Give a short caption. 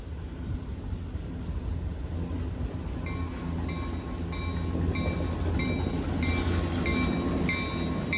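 RS3M diesel locomotive running.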